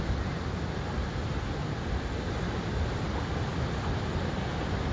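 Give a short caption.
Pacific Ocean surf breaking and washing up a sandy beach, a steady rushing noise, with wind buffeting the microphone as a low rumble.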